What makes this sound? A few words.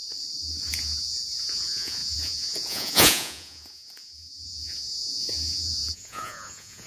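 firework rocket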